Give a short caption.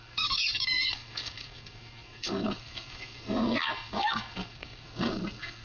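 Golden retriever puppy barking.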